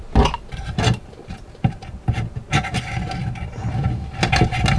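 A screwdriver and 3D-printed plastic excavator bucket parts being handled on a wooden workbench: a string of irregular knocks and clicks, the loudest just before the end.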